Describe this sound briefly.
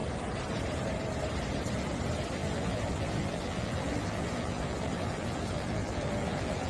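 Muddy flash-flood torrent rushing past: a steady, even rush of water noise with no breaks.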